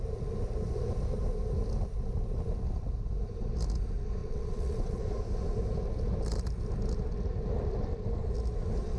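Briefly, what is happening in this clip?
Wind buffeting a bike-mounted GoPro's microphone at racing speed on a road bicycle, a loud steady rumble with a constant hum over it and a few sharp ticks scattered throughout.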